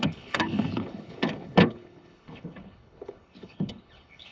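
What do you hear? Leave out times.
A quick run of sharp knocks and clatter against a plastic kayak as a small largemouth bass is handled on board.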